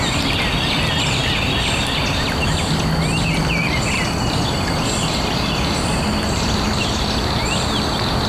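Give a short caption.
Mallard ducks quacking in several short bursts.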